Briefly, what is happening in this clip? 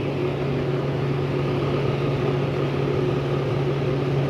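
Broan wall-mounted fan-forced electric heater running: its fan motor gives a steady low hum over the even rush of air through the grille.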